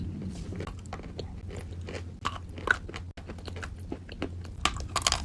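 Close-miked biting and chewing of chunks of dry chalk: a run of sharp crunches and grinding, with one loud crunch about two and a half seconds in and a quick cluster of louder crunches near the end.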